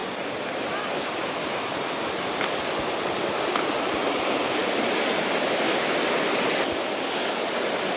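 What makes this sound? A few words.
river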